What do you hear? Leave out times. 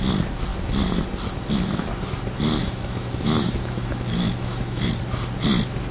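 Newborn baby snoring in his sleep.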